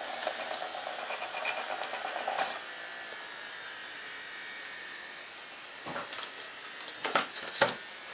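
Small motor from a cheap vibrating toothbrush running with a steady high-pitched buzz, driving a toy car's wheel through a rubber-band pulley that is slipping, so the car is slow to get up to speed. A lower hum drops out about two and a half seconds in, and a few light knocks come near the end.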